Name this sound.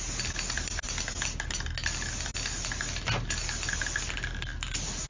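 spray can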